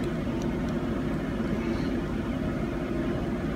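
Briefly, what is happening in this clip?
Steady low background hum.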